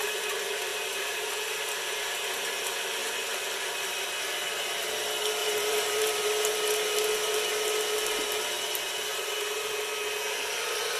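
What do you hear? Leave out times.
KitchenAid Ultra Power Plus stand mixer running steadily.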